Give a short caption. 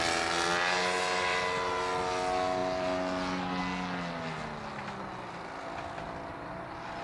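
Propeller engine of a 50%-scale Bill Hempel Clipped Wing Cub radio-controlled model plane droning in flight. Its pitch holds steady.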